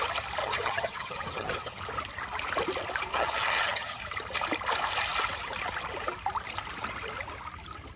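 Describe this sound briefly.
River water splashing and trickling as a man washes his hair sitting in the shallows.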